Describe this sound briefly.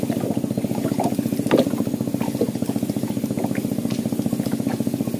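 A steady low mechanical drone with a regular, fine pulsing.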